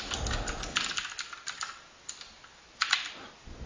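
Typing on a computer keyboard: a quick run of keystrokes over about the first two seconds, then a short burst of clicks about three seconds in.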